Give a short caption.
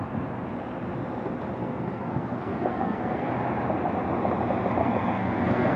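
Boeing 737-700 jet, with CFM56-7B turbofans, on final approach.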